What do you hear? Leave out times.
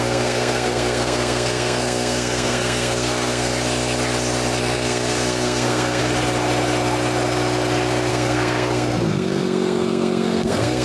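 Gas pressure washer running steadily, with the hiss of its spray as the wand washes down a dirt bike.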